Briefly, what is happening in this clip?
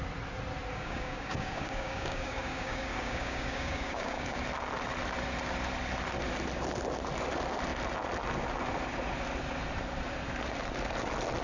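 Car driving over lake ice, heard through a microphone mounted outside on the body.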